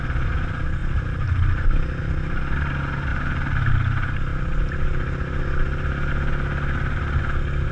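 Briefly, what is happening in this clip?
Dirt bike engine running at trail speed. Its note drops and picks up again several times as the throttle is eased and reopened, with a few knocks and rattles from bumps in the trail.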